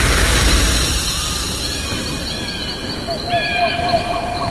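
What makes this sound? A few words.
gunshot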